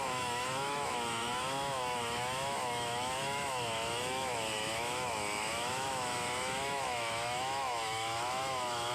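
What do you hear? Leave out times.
Stihl 070 chainsaw cutting lengthwise along a log under load.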